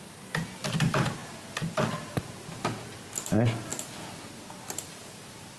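Sparse, faint computer keyboard keystrokes and clicks, about a dozen single taps spread unevenly, thinning out near the end.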